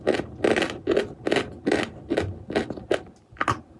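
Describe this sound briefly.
A person biting and chewing hard blocks of chalk.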